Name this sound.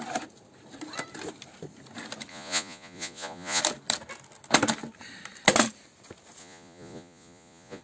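plastic bottle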